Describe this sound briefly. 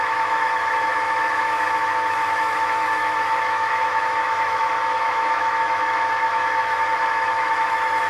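Record CL1 wood lathe running steadily with a teak workpiece spinning in the chuck, its motor and drive giving an even hum with a steady high whine.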